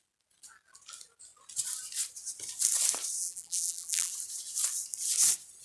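Handling noise: irregular rustling and scraping, like fabric or fingers rubbing close to the phone's microphone, a few short ticks at first and then a busier stretch from about one and a half seconds in until just before the end.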